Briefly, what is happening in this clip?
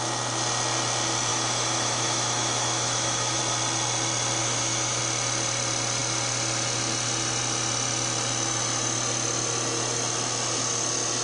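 CNC Auto-Motion Motioncat wood lathe turning a baseball bat: the spinning wooden blank is cut by the tool head in a steady, loud machining noise with several held tones.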